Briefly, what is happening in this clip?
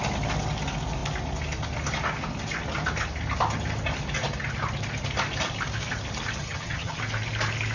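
Steady rushing, water-like background noise with a low rumble.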